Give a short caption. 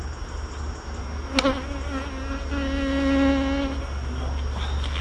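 Honey bees buzzing around an opened hive as the brood box is lifted off, with single bees flying close by in buzzes that come and go.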